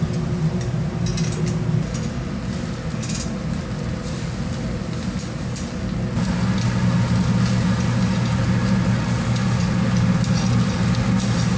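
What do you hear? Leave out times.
Busy kitchen sounds.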